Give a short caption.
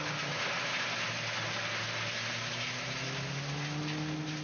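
Tractor-driven branch shredder working through pruned lemon-tree branches.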